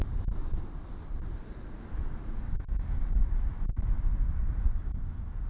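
Strong wind buffeting the microphone: a loud, gusting low rumble that rises and falls.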